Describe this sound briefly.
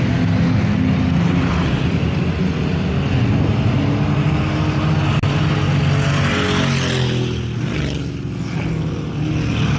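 Several four-cylinder dirt-track enduro cars racing around the oval, engines revving up and down again and again as the cars go into and out of the turns and pass by.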